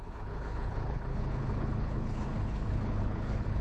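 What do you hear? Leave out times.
Heavy diesel engine running steadily close by.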